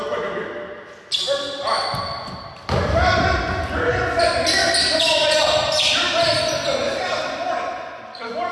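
Voices calling out across a basketball court, with a basketball bouncing on the hardwood floor, all echoing in a large gym.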